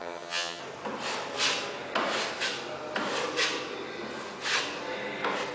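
Putty knife scraping and spreading filler putty on a concrete pool wall, a series of about ten short scraping strokes.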